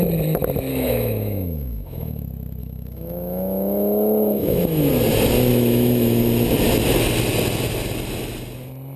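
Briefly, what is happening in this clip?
First-generation Porsche Cayman's flat-six heard close to the tailpipes through a GMG World Challenge cat-back sport exhaust, the car driving on the road. The engine note climbs and falls over and over as the car accelerates and backs off.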